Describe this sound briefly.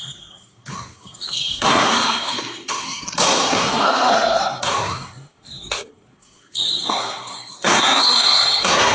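Doubles badminton being played: repeated sharp racket strikes on the shuttlecock and shoes squeaking on the court floor, in bursts separated by short pauses between rallies.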